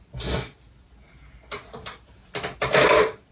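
Makeup tools being picked through and handled: a brief rustle, then a quick run of clicks and knocks, loudest about two and a half seconds in, as a brush is chosen.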